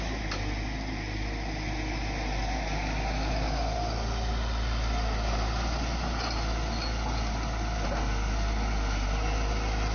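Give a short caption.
Tata Hitachi hydraulic excavator's diesel engine running steadily under load as the machine digs and swings its bucket.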